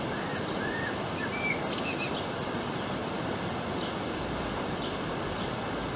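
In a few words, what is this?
birds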